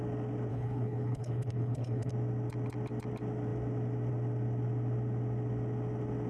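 A steady low hum with a fainter, higher steady tone above it, and a scatter of short sharp clicks between about one and three and a half seconds in.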